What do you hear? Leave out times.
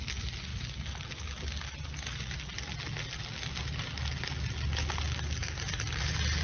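Chicken wings sizzling and crackling on a wire grill over charcoal, with scattered clicks of metal tongs against the grate.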